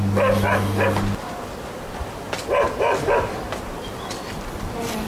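A dog barking in short yaps, two quick runs of three about two seconds apart. A steady low hum plays under the first yaps and stops about one and a half seconds in.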